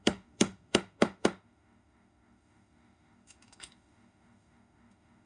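Five quick, sharp metal taps, about three a second, as a small tool taps a bearing into place on the camshaft in the cylinder head of a model four-stroke engine. A few faint small metallic clicks follow about three and a half seconds in.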